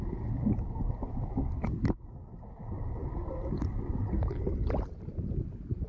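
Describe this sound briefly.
Underwater camera audio: a muffled, churning rush and gurgle of water.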